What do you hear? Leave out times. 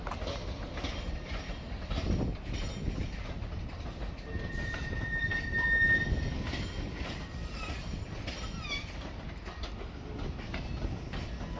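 NJ Transit bilevel passenger coaches rolling past with a steady rumble, wheels clacking over rail joints.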